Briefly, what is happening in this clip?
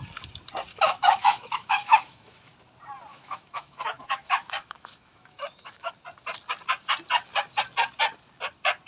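Chickens clucking and cackling in quick runs of short, repeated calls, several runs one after another.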